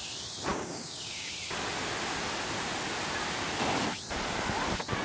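Steady rush of water tumbling over rocks in small stream cascades. The rush thins out for a second or so near the start and again briefly past the middle.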